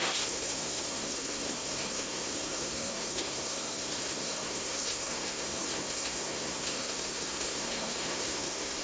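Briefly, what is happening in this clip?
Compressed-air blow gun pushed into an oil fitting of a Bridgeport milling machine, blowing air through a way-oil passage that had been clogged with old grease.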